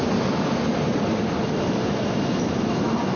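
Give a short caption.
Passenger train hauled by a WAP7 electric locomotive running past along a station platform: a steady, even rumble of the locomotive and coaches on the rails, with a low hum running through it.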